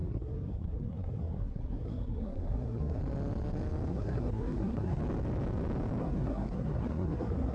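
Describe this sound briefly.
Motorcycle running on the road, heard through wind rush on the onboard camera's microphone.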